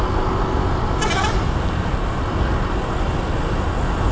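Bus engine and road noise heard from inside the moving bus's cabin, a steady low rumble. A short high-pitched sound drops in pitch about a second in.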